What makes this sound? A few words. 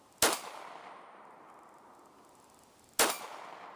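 pistol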